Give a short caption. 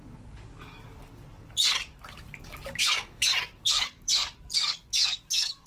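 Baby monkey squealing in short, high-pitched cries while it is held and washed in a basin of water.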